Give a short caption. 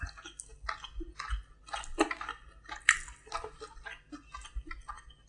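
Close-miked chewing of a mouthful of vegetable fried rice: a steady run of irregular wet mouth smacks and clicks.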